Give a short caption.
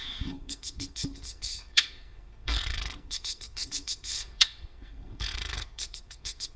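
Mouth beatboxing.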